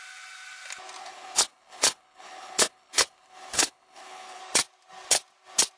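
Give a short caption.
Pallet-wood slats being fitted onto a wooden frame.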